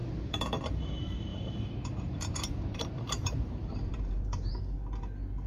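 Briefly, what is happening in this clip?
Steel parts of a hand-press juicer clicking and clinking as they are fitted together.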